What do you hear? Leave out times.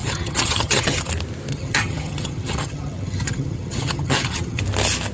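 Plastic wrapping on packs of toilet rolls crinkling irregularly as the packs are handled and straightened.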